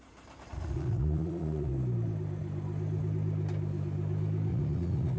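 Nissan GT-R's twin-turbo V6 with an Akrapovič exhaust, revved while parked: the sound fades in, the revs rise and drop back about half a second in, hold steady for a few seconds, then start to climb again near the end.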